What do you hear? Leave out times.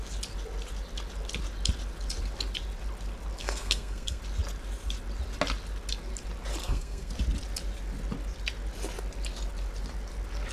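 Wet, sticky eating sounds: fingers squishing soft rice-and-lentil khichuri against steel plates, and mouths chewing and smacking, giving many small clicks and squelches. A steady low hum runs underneath.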